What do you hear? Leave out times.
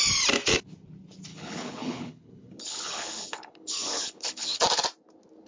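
DeWalt 20V cordless impact driver driving exterior deck screws into treated pine boards. It runs in about five short bursts, with short pauses between them.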